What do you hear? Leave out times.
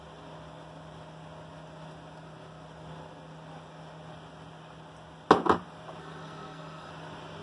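A steady low hum.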